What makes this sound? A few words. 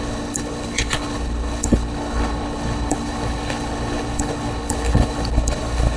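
turntable tray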